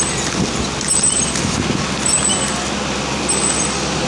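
Outdoor roadside ambience: a steady low hum and noise, with a short thin high-pitched chirp repeating about once every second or so.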